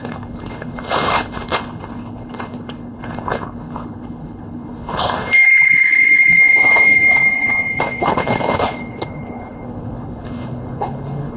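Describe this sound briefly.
Kitchen handling sounds while oatmeal is being made: scattered clicks, knocks and short rustling or pouring noises.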